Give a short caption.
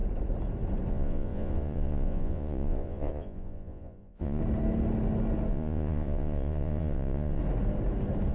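Four-wheel-drive vehicle driving on a deep sandy track, heard from inside the cabin: a steady engine drone with scattered knocks and rattles from the body over the ruts.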